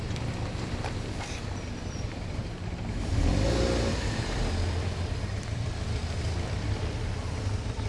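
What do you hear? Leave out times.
Alpine Renault A110's rear-mounted four-cylinder engine running as the car drives slowly around a car park.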